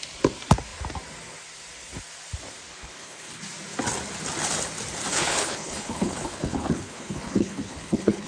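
A couple of sharp knocks as the phone is handled and set against the counter, then tissue paper rustling from about three and a half seconds in, followed by light taps and clicks as a gift box is handled.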